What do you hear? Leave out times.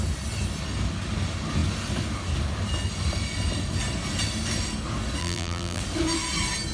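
Freight train cars rolling past close by, a steady low rumble of wheels on rail. High-pitched wheel squeal rises and fades several times.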